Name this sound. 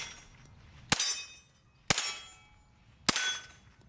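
gunshot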